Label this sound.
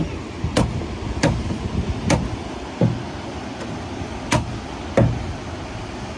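knocking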